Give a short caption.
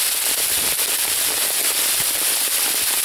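Steady rain falling on the leaves and ground of a woodland, a dense even hiss.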